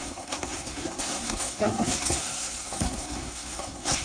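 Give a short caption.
Packaging being handled: irregular rustling and crinkling of plastic wrap and bubble wrap, with scattered knocks of cardboard and polystyrene foam as an air fryer is lifted out of its box.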